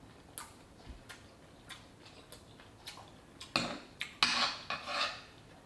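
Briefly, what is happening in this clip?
A metal fork clinking and scraping against a frying pan as food is picked up, in irregular short bursts, with chewing in between.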